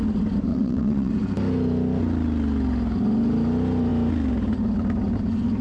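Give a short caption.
Quad ATV engine running under throttle while riding through mud and water.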